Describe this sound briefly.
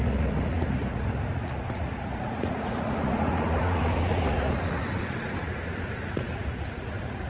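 Road traffic.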